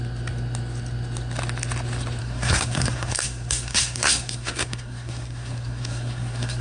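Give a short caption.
Clear plastic wrapping and tape crinkling and tearing as a trading card in a plastic sleeve is worked out of its cardboard holder.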